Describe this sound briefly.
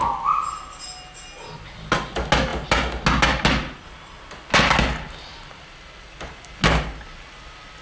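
Parrot making loud, sharp pops at irregular intervals.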